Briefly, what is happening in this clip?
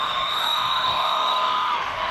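Spectators and sideline players at a youth football game shouting and cheering as a play runs, many voices overlapping.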